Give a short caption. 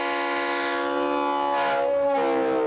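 Leslie RSL-3L-RF three-chime air horn blowing a long held chord.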